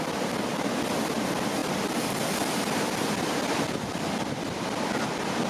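Steady rushing noise that holds an even level throughout.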